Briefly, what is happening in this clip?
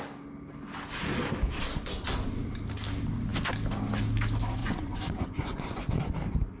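Hand tin snips cutting galvanized sheet metal: a series of sharp snips and clanks.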